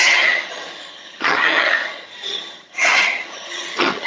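Hard breathing from exertion: two breathy exhales about a second and a half apart.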